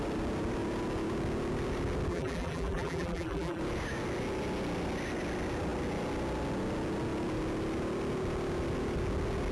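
Go-kart engine heard from onboard the kart, running loud and continuously, its pitch sagging a little about three and a half seconds in and climbing again afterwards as the throttle is worked through the corners.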